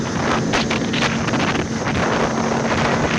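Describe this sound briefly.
ATV engine running as it drives along a dirt trail.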